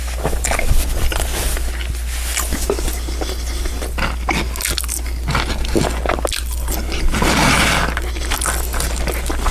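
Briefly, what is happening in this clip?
Close-miked chewing of a crispy fried chicken McNugget: crunching, crackling and wet mouth clicks.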